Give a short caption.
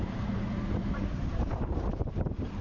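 Wind buffeting the microphone over a steady low engine rumble.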